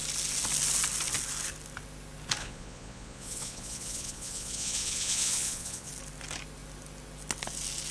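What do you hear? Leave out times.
Baking paper being peeled away from the sides of a baked chocolate castella cake: a soft papery rustling and tearing in about four long pulls, with a few small crackles in between.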